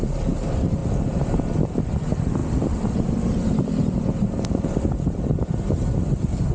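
Steady wind buffeting a camera microphone on a moving motorcycle, with the motorcycle's engine running underneath.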